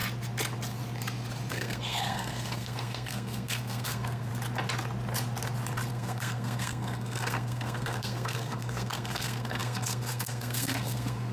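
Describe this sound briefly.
Small scissors cutting paper: many quick, uneven snips one after another, over a steady low hum.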